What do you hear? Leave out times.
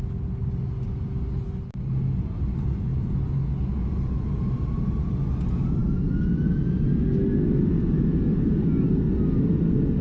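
Airbus A330-300's Pratt & Whitney PW4168A turbofans heard from a cabin window seat over the wing.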